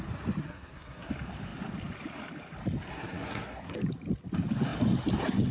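Wind buffeting the microphone outdoors: an uneven low rumble in gusts, growing louder about four seconds in.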